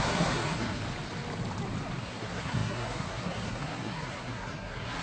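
Beach ambience: small sea waves washing ashore and wind on the microphone, a steady rush, with faint distant voices of bathers now and then.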